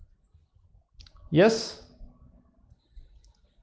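A man's voice saying a single drawn-out "yes" with rising pitch, with a few faint clicks before and after it.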